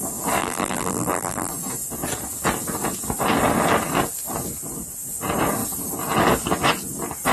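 Small gas welding torch fusing sheet-steel body panel with a hand-fed filler rod: the flame crackles and spits in irregular clusters as the rod is dabbed into the weld puddle.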